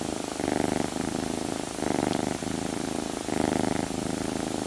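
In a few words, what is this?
cat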